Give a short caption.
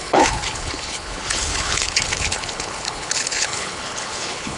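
Scattered sharp knocks and clicks, like wood being knocked or chopped, over a faint hiss.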